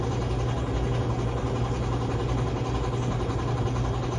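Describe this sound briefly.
52-inch Hunter Caicos ceiling fan running, a steady low motor hum with the air noise of its five spinning blades. The fan has a bad capacitor, which leaves it turning slower than it should.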